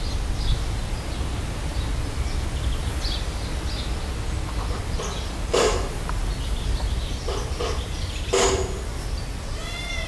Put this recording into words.
recorded june 1, 2008 - project: "hasenbrot - a private sound diary"